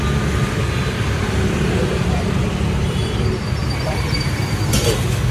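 Steady low background rumble, with a short hiss about four and a half seconds in.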